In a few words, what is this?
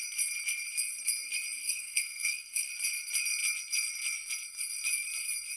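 sleigh bells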